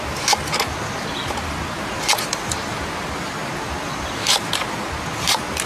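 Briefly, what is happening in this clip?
Kitchen knife slicing a carrot lengthwise into strips on a round wooden chopping board, each cut ending in a sharp tap of the blade on the wood.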